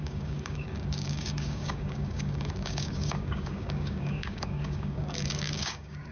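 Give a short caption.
Paper tear-strip seal being peeled off a small cardboard Apple USB-C power adapter box: three short bursts of tearing and rustling with a few small clicks.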